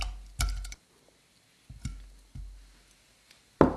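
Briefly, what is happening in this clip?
Cubes of unsalted butter dropped one at a time into a saucepan, a series of soft thuds.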